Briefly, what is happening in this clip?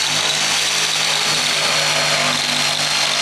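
Jigsaw cutting through a kitchen countertop along a taped cut line.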